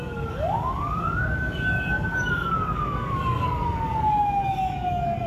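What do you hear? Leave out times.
Emergency vehicle siren on a slow wail: each cycle rises quickly, holds high for a moment.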